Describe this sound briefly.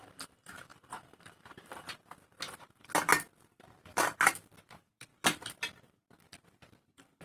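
Close-miked eating by hand: wet chewing and mouth smacks.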